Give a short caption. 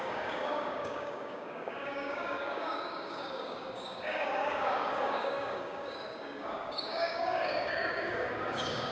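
Indoor futsal match: the ball being kicked and bouncing on the sports-hall floor amid players' shouts and calls, all echoing in a large hall.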